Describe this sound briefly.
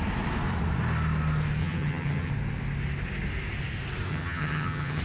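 Road traffic.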